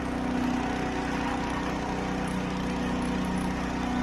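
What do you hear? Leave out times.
8 hp Little Wonder leaf blower's small engine and fan running steadily under load, together with the compact tractor carrying it on its three-point hitch, as one steady engine drone.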